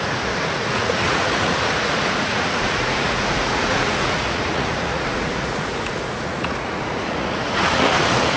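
Sea surf breaking on a beach: a steady rush of waves that swells about seven and a half seconds in.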